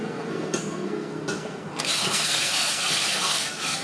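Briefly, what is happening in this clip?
Ice-shaving machine shaving a block of ice into a bowl.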